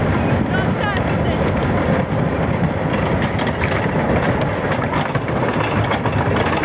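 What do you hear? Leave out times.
Roller coaster train rattling along its track as it climbs the lift hill.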